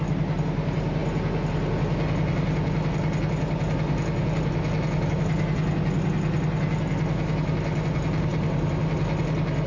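Semi truck's diesel engine and road noise inside the cab while cruising on the highway: a steady, unbroken low drone.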